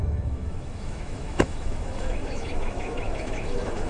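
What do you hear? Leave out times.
Outdoor ambience: a steady hubbub with two short runs of rapid high chirping and a few sharp knocks scattered through it.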